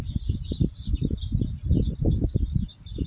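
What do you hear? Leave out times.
A flock of house sparrows chirping continuously, many short overlapping chirps.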